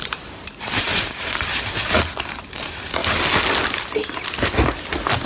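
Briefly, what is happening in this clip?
A woven plastic parcel sack being torn open and rummaged through, with the plastic bags inside crinkling and rustling. The bursts come irregularly, with a few brief louder rips and crackles.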